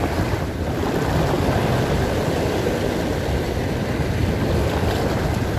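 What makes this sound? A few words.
sea waves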